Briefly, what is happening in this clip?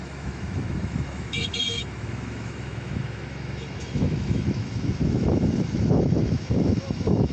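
Diesel engine of heavy construction machinery running steadily.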